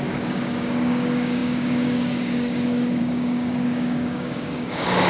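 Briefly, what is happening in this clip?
John Deere 8600i self-propelled forage harvester running steadily as it chops crop into a trailer alongside.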